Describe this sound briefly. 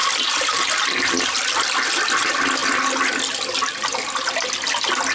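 Urinal flushing.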